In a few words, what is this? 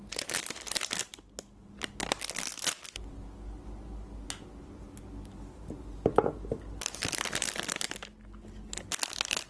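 wrapper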